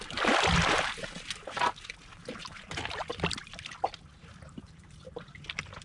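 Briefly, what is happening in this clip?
Water splashing and trickling in irregular bursts as objects are handled in shallow water.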